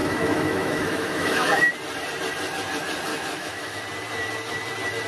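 Thermomix food processor's motor and blades running, chopping whole cooked beetroot and chickpeas into hummus. Loudest and roughest for the first two seconds while the chunks are broken up, then it settles into a steadier whir with a thin high whine.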